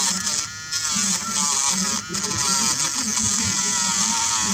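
Small handheld electric manicure drill running faintly with a white abrasive bit grinding a piece of PVC; the motor's whine wavers in pitch as the bit bears on the plastic.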